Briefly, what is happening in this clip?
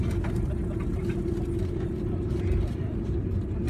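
Cabin noise of an Airbus A330-200 touching down and rolling out on the runway: a loud, steady low rumble of engines, airflow and wheels.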